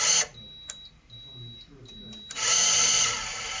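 Kolver Pluto 10 electric screwdriver, fitted with a rotary torque transducer, running free. There is a short burst right at the start. About two and a half seconds in, the motor whirs up loudly, then settles to a lower, steady run. The tool has an intermittent fault with the transducer fitted: it sometimes slows down instead of running through its set time.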